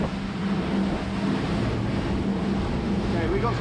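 Twin Mercury Verado 350 outboard engines running steadily at cruising speed, about 26 knots, a constant drone under the rush of wind and water past the open boat. A voice starts to speak near the end.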